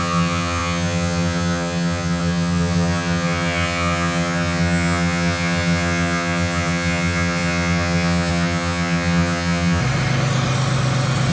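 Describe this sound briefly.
Supercharged 4.6 L V8 of a 2003 Ford Mustang SVT Cobra with a Whipple supercharger, heard from inside the cabin while driving.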